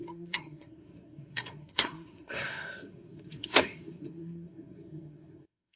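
A few sharp metallic clicks of a tool and socket being handled on a sway bar end link nut, with one short rasping burst about two and a half seconds in. A low steady hum runs underneath and cuts off suddenly near the end.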